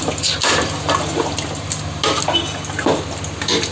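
Wooden spoon stirring a thick, wet meat-and-offal curry in a large aluminium pot: wet squelching with several sharp knocks of the spoon against the pot. A steady low hum runs underneath.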